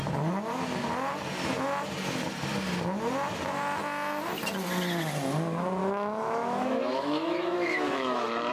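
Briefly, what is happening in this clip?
Engines of a Nissan Skyline R34 and a BMW M3 revving in short repeated bursts at the drag-strip start line.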